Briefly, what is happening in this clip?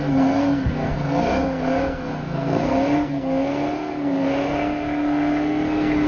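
2004 Ford Mustang GT's 4.6-litre V8, breathing through an off-road X-pipe and Flowmaster mufflers, revving up sharply and held high during a burnout, the revs wavering as the rear tyres spin.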